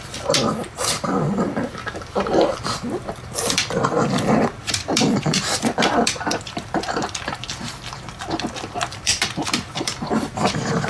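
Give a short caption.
Elderly pug sniffing and snuffling with her nose to the floor and at a food bowl, in many irregular short breathy bursts.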